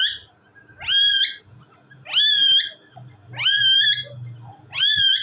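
Indian ringneck parakeet calling five times at an even pace, about one call a second; each call is a steep upward slide that levels off into a short held note.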